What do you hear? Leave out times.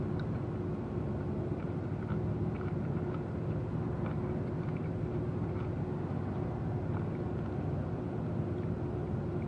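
Steady low mechanical hum with a couple of held tones, under faint small clicks of someone chewing grapes.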